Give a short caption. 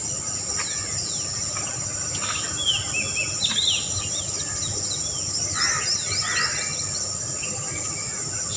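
Outdoor evening ambience: a steady high-pitched insect drone, with birds giving clusters of short, downward-sweeping chirps again and again.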